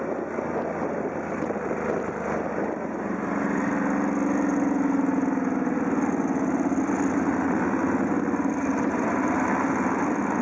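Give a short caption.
Bombardier quad bike's 800 cc V-twin engine running under way, heard from aboard the moving machine.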